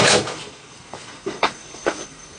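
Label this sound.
knitting machine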